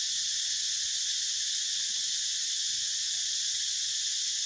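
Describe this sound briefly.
Steady, unbroken high-pitched drone of an insect chorus.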